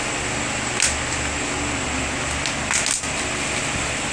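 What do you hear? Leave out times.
Small evaporative air cooler's fan running with a steady low hum, while a hand touching its plastic louvers makes several sharp clicks and taps.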